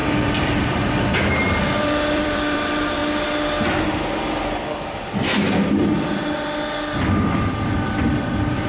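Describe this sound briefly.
C/Z purlin roll-forming machine running on test.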